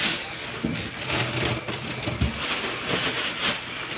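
Plastic bag crinkling and rustling as loose wood shavings are shaken out of it and land in a plywood box.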